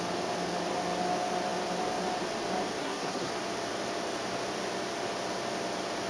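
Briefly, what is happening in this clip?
Cabin noise of a 2010 NABI 31-LFW transit bus with a Cummins L Gas CNG engine and ZF transmission, under way.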